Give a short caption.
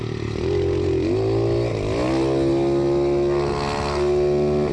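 Pro Tork TR100F pit bike engine running hard under throttle while riding, a steady high engine note whose pitch drops and climbs back up a few times.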